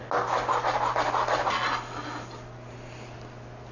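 Kitchen knife on a cutting board slicing a serrano chili: one sharp knock, then about two seconds of quiet scratchy slicing that fades out.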